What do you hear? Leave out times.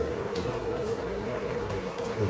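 A steady tone held at one unchanging mid pitch, over faint room noise.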